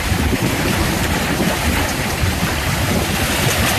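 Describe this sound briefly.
Wind buffeting the microphone over water rushing and splashing past the hulls of a Windrider 17 trimaran under sail in choppy water.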